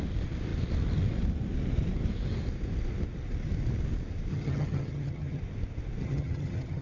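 Motorcycle riding at freeway speed: a loud, steady, rough rumble of wind buffeting the microphone over the engine and road noise.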